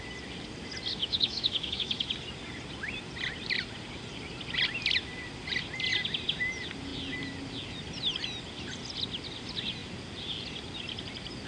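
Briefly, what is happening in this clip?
Many small birds chirping and calling in quick, high notes over a steady outdoor background hiss.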